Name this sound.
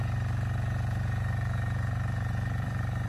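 tiller engine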